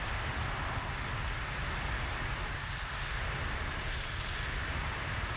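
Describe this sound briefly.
Wind blasting across a helmet camera's microphone with a deep, heavy rumble.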